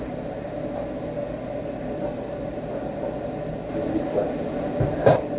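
Steady hum of a kitchen ventilation fan, with faint kitchen clatter about four seconds in and one sharp knock a little after five seconds, the loudest sound.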